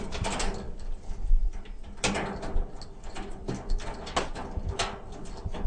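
A key on a metal chain being worked in a doorknob lock, with a series of sharp metallic clicks and rattles as the key is turned and the knob tried.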